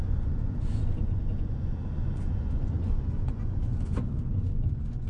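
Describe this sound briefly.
Steady low rumble of a 3.5-tonne delivery van on the road: engine and road noise.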